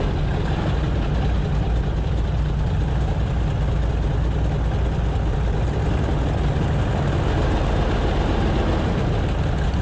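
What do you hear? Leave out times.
Airboat engine and propeller running loud and steady under way.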